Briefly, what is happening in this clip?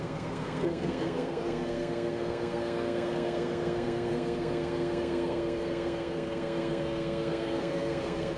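Inside the cabin of a 2010 Gillig Low Floor bus under way: the Cummins ISL diesel engine and Allison B400R transmission give a steady drone with held tones.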